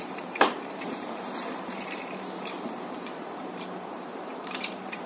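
A few light clicks and taps of plastic Tobot toy robot parts being handled, over a steady room hiss. The clearest click comes just under half a second in, another near the end.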